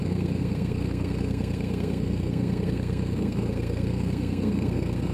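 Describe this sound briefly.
1981 Ford 555 backhoe's engine running steadily as the boom and ditching bucket dig into garden soil.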